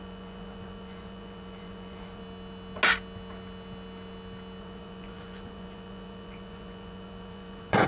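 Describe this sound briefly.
Steady low electrical hum, broken by seven sharp knocks.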